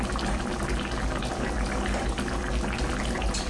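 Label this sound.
boiling soup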